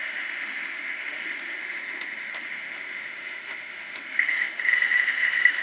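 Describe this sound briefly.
HO scale model diesel locomotives running slowly along the track: a steady high-pitched whir with faint clicks.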